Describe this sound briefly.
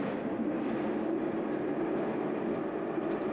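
Metro train pulling away from a station: a brief burst of noise and two sharp clicks.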